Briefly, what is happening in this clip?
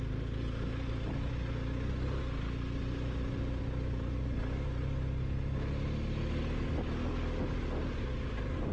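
BMW R1250GS boxer-twin engine running steadily under way, its pitch drifting only slightly.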